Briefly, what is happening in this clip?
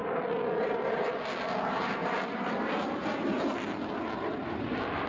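Eurofighter Typhoon FGR4 jet fighter displaying overhead: loud, steady jet noise from its twin turbofan engines, with a crackling edge and a slowly swirling, phasing sweep as it manoeuvres.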